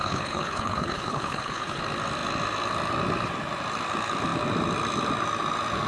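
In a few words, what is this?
tractor engine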